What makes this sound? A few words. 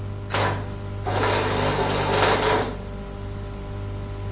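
welding arc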